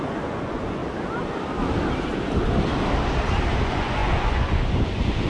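Surf breaking on an ocean beach, a steady wash of waves, with wind buffeting the microphone; the low wind rumble grows louder about two seconds in.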